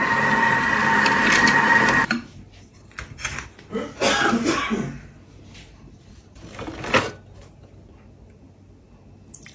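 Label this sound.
food processor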